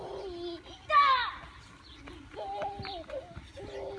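Young children's voices calling out while playing, with one loud, high squeal that falls in pitch about a second in.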